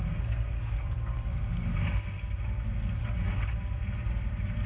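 Speedboat under way at speed: a steady low engine rumble with heavy wind buffeting on the microphone.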